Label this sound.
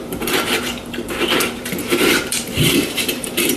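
melon baller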